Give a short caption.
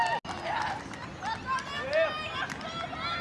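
Women's voices cheering, screaming and shouting together in celebration of a goal just scored.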